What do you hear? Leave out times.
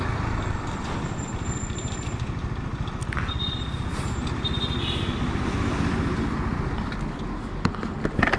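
KTM Duke's single-cylinder engine running at low city speed, mixed with wind and road noise on the bike-mounted microphone and surrounding traffic.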